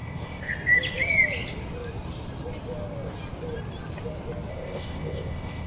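A steady high insect buzz, like crickets, with a few short bird chirps about a second in and again at the end, and a string of soft, low curving calls in between.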